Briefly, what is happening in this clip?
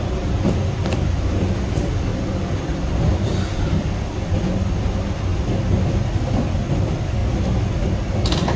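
Steady low rumble of room noise.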